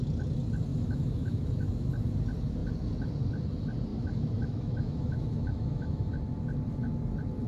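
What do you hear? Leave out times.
Cabin noise of a 2022 Toyota Avanza 1.3 with CVT on the move: a steady low rumble of road and engine.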